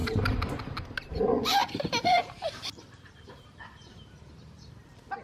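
A startled dog giving short cries that bend up and down, mixed with a few knocks, in the first three seconds, then only faint sounds.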